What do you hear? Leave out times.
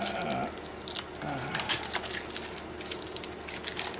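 Plastic packing wrap crinkling and crackling as it is handled and pulled off a part, a dense run of small crackles.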